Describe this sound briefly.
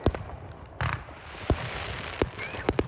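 Aerial fireworks bursting in sharp bangs over a steady crackle.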